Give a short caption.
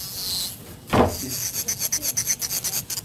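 Hand nail file rubbing across a dip-powder nail, first lightly.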